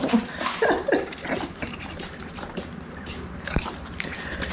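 Adult Rottweiler sniffing and licking a newborn puppy, giving soft wet mouth clicks and smacks. A sharp click comes a little before the end.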